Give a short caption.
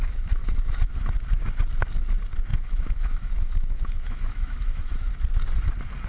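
Mountain bike rolling fast over a bumpy dirt trail: a steady low rumble of wind on the camera microphone and tyres on the ground, with frequent small rattles and knocks from the bike over the bumps.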